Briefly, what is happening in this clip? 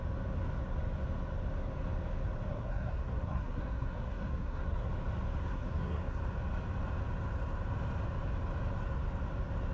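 Semi truck driving, a steady low rumble of engine and road noise that stays even throughout.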